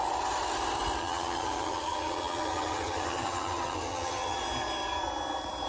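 1/14 scale RC hydraulic wheel loader running, its electric motors whining in a tone that drifts up and down in pitch as it drives and pushes snow with its box plow.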